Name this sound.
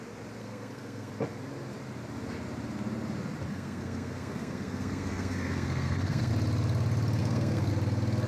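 engine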